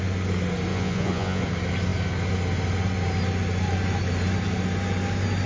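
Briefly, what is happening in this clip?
Diesel engine of a New Holland farm tractor working steadily under load as it drags a tractor-pulling sled on a chain, its note held at constant revs.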